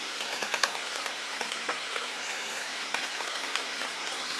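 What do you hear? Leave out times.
Steady rain, with many sharp single drops hitting close by.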